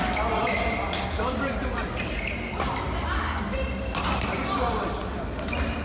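Badminton rally in a sports hall: about four sharp racket-on-shuttlecock hits, a second or more apart, the loudest about four seconds in, with shoes squeaking briefly on the court mat between them.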